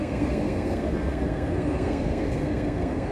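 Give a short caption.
A freight train of empty covered hopper cars rolling steadily past, with a continuous rumble and clatter of wheels on the rails.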